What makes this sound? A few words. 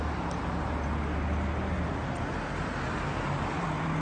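road traffic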